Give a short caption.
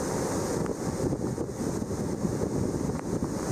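Steady loud rush of a tall waterfall plunging into its rock pool and whitewater churning over the boulders, with wind gusting on the microphone.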